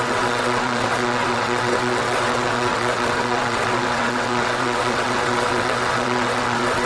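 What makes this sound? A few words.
blender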